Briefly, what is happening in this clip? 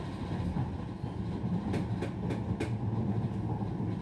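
Docklands Light Railway train running at speed, heard from inside the car: a steady rumble of wheels on rail with clickety-clack over the rail joints.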